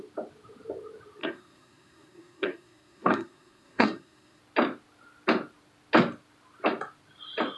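Front axle of a Kubota G4200 garden tractor knocking in its pivot as it shifts back and forth: a few scattered knocks, then a regular series of sharp knocks about every 0.7 s. The loose play is taken for a worn axle bushing.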